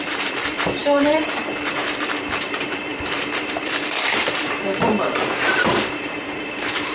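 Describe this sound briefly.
WuQue M 4x4 speed cube being turned fast during a timed solve: a continuous stream of quick plastic clicks and clacks from the layer turns.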